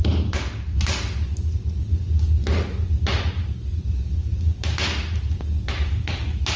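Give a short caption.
Wood fire burning in an open fireplace: logs crackling with irregular sharp pops and snaps, sometimes several close together, over a steady low rumble.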